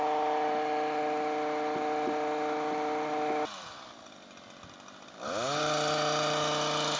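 Hedge trimmer cutting a hedge at full speed, with a steady high motor hum that stops abruptly about three and a half seconds in. It revs up again about a second and a half later, holds steady, then winds down near the end.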